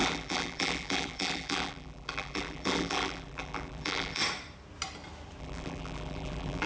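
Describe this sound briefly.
Hand hammer blows on a red-hot steel piece at the anvil.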